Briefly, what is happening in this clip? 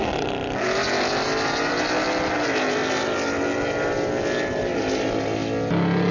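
V8 muscle-car engines accelerating on the freeway.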